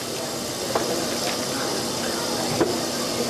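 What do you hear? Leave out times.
Electric mixer running steadily, with a constant motor hum and the churn of the scraper arm through a thick fudge mixture in a steel bowl.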